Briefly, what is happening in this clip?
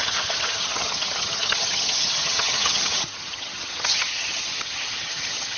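Brook trout fillets sizzling as they fry in oil in a cast iron skillet over a campfire.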